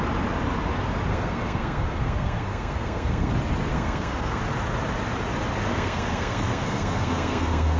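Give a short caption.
Road traffic.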